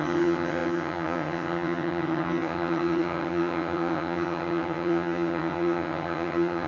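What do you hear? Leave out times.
Steady hum of a kitchen appliance's electric motor, one strong drone over a noise haze, with a single sharp click late on.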